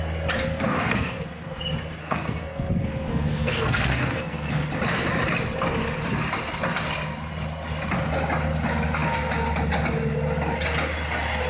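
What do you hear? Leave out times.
Bobcat compact track loader's diesel engine running steadily with a steady whine above it.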